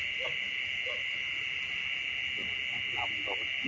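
Steady, high-pitched chorus of crickets and other night insects, with a few short, low calls breaking in, the loudest one near the end.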